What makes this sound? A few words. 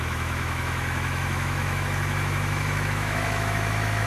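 diesel engine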